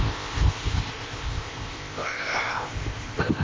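Wind buffeting the microphone in low, uneven gusts, with a short hiss a little past halfway through.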